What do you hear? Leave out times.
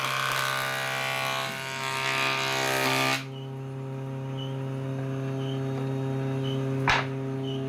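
Jointer (surface planer) cutterhead planing a wooden board fed across it: a loud, dense rasping cut over the steady hum of the running machine.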